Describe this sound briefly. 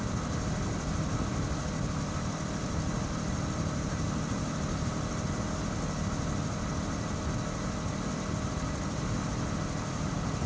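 Kawasaki Ninja 650's parallel-twin engine running through its stock exhaust at a steady cruise, heard from on board with wind noise.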